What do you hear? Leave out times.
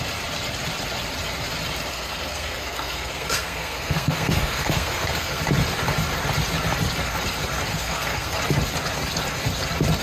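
Turkey neck pieces sizzling steadily as they sear in a large metal pot.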